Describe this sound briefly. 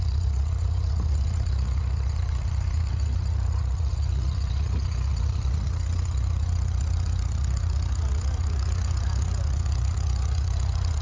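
An engine idling with a loud, deep, steady hum.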